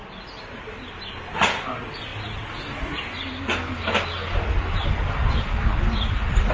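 Outdoor lakeside street ambience: a low rumble that swells from about halfway, faint bird chirps, and a few sharp knocks or clicks at irregular moments.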